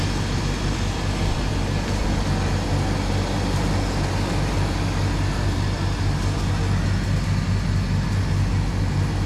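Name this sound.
refrigerator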